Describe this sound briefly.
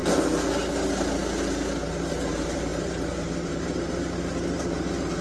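Lumag Rambo HC10 chipper shredder's petrol engine running steadily while branches are fed into the hopper.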